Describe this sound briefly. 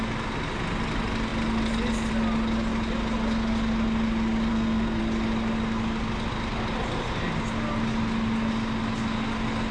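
Steady mechanical drone: a constant low hum over an even rushing noise.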